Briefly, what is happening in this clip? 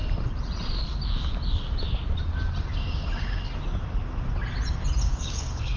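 Birds chirping in runs of short high notes, with a steady low rumble underneath.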